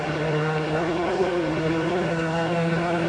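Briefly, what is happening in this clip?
Jet airliner's engines heard from inside the cabin.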